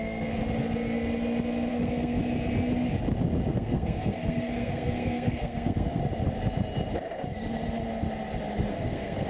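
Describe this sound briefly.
Race pickup truck's engine heard from inside the cab at racing speed. The pitch climbs under acceleration and drops back at each gear change or lift, several times over, with road and wind noise underneath.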